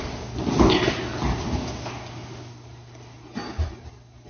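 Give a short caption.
Footsteps and stepping on a floor: irregular low thumps.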